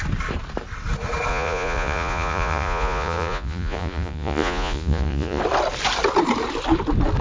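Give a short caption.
Hand-cranked ice auger boring through lake ice: the blades grind and scrape as they cut.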